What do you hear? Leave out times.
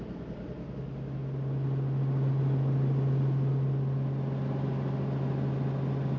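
Light helicopter's engine and rotor running, heard from inside the cockpit as a steady hum.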